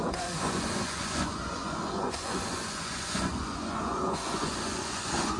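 Hot-water extraction carpet-cleaning wand working the carpet: a steady suction rumble with a high spray-and-suction hiss that comes in about one-second strokes, three times, with short lulls between them.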